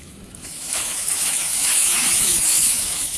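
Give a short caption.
Water spraying and splashing onto mint plants.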